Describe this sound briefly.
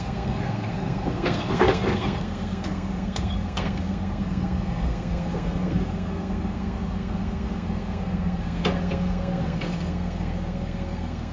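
Diesel engine of an old Cat hydraulic excavator running steadily under load, its pitch shifting as it digs wet soil and loads a dump truck.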